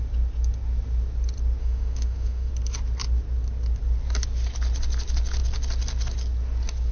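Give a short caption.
Scattered small metallic clicks and ticks, bunched in clusters, from a screwdriver working the display hinge screws of a MacBook Pro A1502, over a steady low rumble.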